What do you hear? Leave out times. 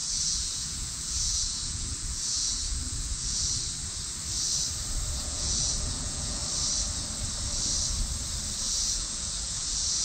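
Daytime summer insect chorus.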